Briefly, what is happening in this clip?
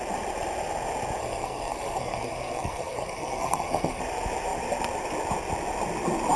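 Muffled underwater noise picked up by a camera in a waterproof housing: a steady low rush of water.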